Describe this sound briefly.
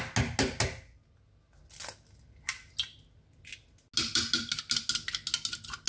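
Whisk strokes in a glass mixing bowl, beating softened butter with sugar: bouts of fast, rhythmic scraping and clinking.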